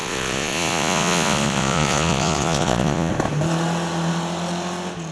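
Renault 5 Alpine rally car's four-cylinder engine running hard as the car drives past at speed. It is loudest about halfway through, then fades as the car pulls away.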